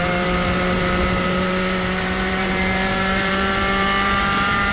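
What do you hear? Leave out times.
Spec Racer Ford's four-cylinder engine under race load.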